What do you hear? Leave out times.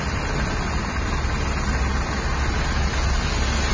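Sea surf breaking and washing on the beach.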